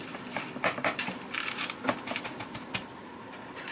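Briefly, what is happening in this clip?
Wooden chopsticks clicking and clinking against a glass bowl of beaten egg as bread cubes are dipped and lifted out, in quick runs of sharp taps.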